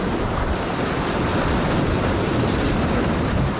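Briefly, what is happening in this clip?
Sea surf washing and breaking against shoreline rocks, swelling louder a few times, with wind buffeting the microphone.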